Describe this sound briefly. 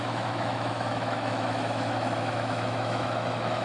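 International crawler dozer's engine running steadily under load as it pushes earth with its blade.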